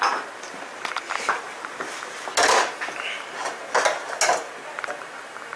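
Metal kitchen clatter as a metal churro press and pans are handled: a few separate sharp knocks and clinks, the loudest a little under two and a half seconds in, two more about a second later, then faint light ticking.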